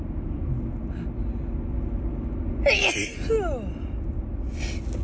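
A woman sneezing once, about halfway through: a sharp burst of breath followed by a falling voiced cry. A steady low hum lies underneath throughout.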